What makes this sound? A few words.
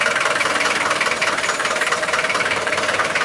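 car engine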